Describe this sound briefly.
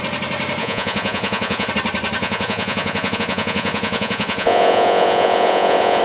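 Powered weighing jack running under load as it lifts the front of a tractor.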